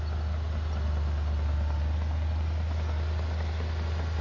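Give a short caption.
Heavy earthmoving machine's diesel engine running with a steady low drone.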